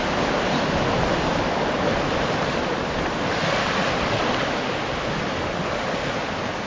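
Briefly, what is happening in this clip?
Sea swell surging and breaking against a rocky shoreline, the wash swelling and easing, with wind rumbling on the microphone.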